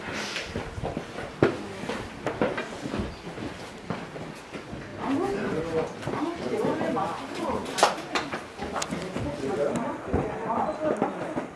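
People talking in the background, clearest from about halfway through to near the end, with scattered sharp taps and clicks throughout.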